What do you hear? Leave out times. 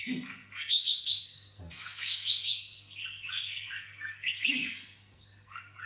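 Caged sooty-headed bulbul (merbah jambul) calling over and over in bursts of rapid chattering notes.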